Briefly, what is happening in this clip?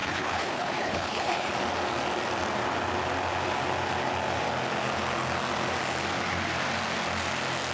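A field of Bandolero race cars running at speed around a short oval, their small single-cylinder Briggs & Stratton engines buzzing together without a break.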